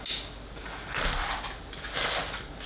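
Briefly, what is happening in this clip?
Aluminium foil pie trays handled and set down on a table: several separate sharp clicks and knocks with light crinkling between.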